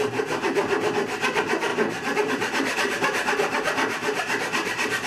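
Manual keyhole saw with a thin Japanese-style blade cutting into a wooden board, rasping in quick, even back-and-forth strokes.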